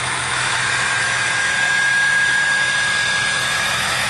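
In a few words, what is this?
diesel truck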